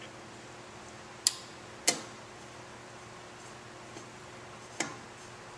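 A few sharp clicks, three of them clear, about one and a half seconds in, at two seconds and about five seconds in: a hex key and bolts clicking against a metal cheese wedge cover plate as the bolts are started by hand.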